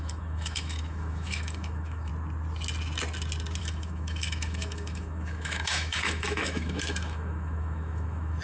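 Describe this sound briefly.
Clicks, taps and knocks of a metal toy cork pistol being handled.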